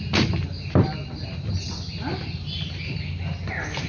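Steady high-pitched insect drone in a mangrove forest, with two sharp knocks in the first second.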